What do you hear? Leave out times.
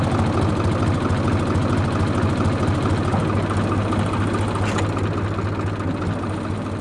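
IHC 383 tractor's three-cylinder diesel engine running steadily, heard close by the exhaust stack.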